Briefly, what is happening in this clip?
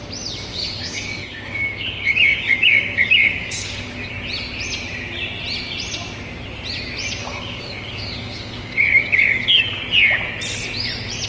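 Songbirds singing: quick high chirps.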